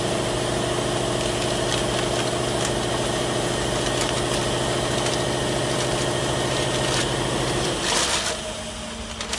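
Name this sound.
motor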